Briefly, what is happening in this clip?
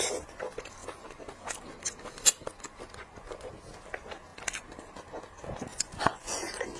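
Close-miked eating sounds of spicy braised lamb shank being chewed: a steady stream of irregular wet smacks and mouth clicks, with meat pulled from the bone by hand.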